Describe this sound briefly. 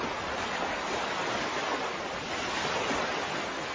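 Steady, loud rushing of wind and surf, an even noise without pause.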